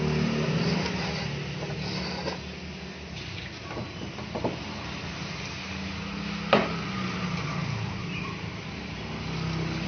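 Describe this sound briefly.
An electric woodworking power tool, likely a circular saw, running steadily, with a few sharp knocks of wood.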